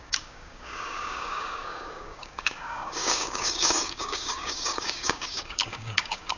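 A person blowing hard on a spoonful of very hot kimchi stew to cool it, then slurping and chewing it, with a quick run of wet mouth clicks near the end.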